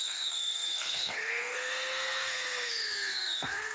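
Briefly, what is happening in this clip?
Cordless drill driving a screw-cone wood splitter bit into a log. The motor whines steadily, its pitch sagging and recovering again and again as the cone bites into the wood.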